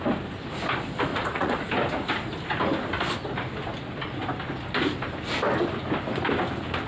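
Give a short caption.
Goats feeding at a trough behind wooden rails.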